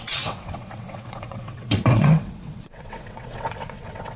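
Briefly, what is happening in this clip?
Metal spoon skimming foam from boiling split peas in a stainless steel pot.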